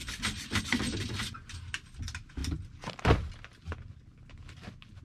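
Copper refrigerant line being sanded by hand in quick back-and-forth strokes, to clean it before it is cut. The strokes stop about one and a half seconds in, followed by scattered clicks of tool handling and a loud thump about three seconds in.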